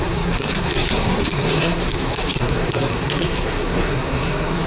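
A dab of butter starting to melt in a pan on medium heat, giving off irregular soft crackles and ticks over a steady low hum.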